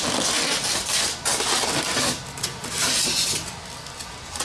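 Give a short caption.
White polystyrene foam packaging being worked apart by hand: foam pieces rubbing and squeaking against each other.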